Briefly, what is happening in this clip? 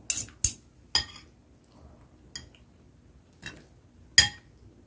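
Metal fork clinking against a dish while eating: a string of sharp, separate clinks at irregular intervals.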